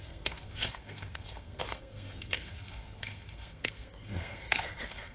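A metal spoon tossing sliced green oleaster fruit in a plastic bowl: irregular clicks and knocks of spoon and fruit against the bowl.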